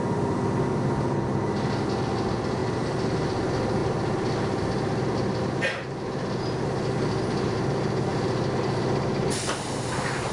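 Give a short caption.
Interior running sound of a refurbished Keisei 3500-series electric train, heard from motor car MoHa 3545: steady traction-motor and gear hum over wheel and rail noise.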